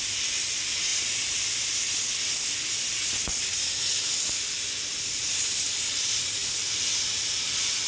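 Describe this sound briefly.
Compressed-air gravity-feed paint spray gun hissing steadily as it sprays white paint onto car body panels.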